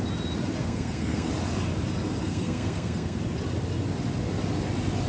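Steady low rumble of city street traffic, with motorbikes passing.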